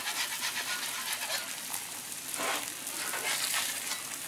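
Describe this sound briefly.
Eggs, onions and potatoes frying on a Blackstone steel flat-top griddle: a steady sizzle with scattered sharp clicks and pops, along with scrapes from a metal spatula on the griddle top.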